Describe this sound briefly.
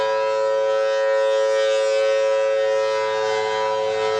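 Federal Signal Thunderbolt 1000T outdoor warning siren with a 4/5-port chopper, sounding a steady wail at an unchanging pitch, two tones held together as a chord, while its horn rotates. It is sounding its routine monthly test.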